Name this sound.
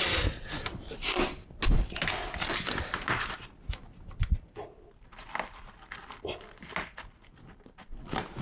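masking tape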